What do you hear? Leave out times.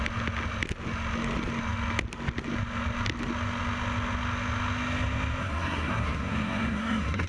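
Motorcycle engine running at road speed, recorded close with a steady rumble of wind and road noise.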